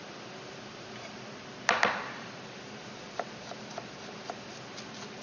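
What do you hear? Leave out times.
A chef's knife cutting through a toasted breakfast-sandwich roll on a plastic cutting board.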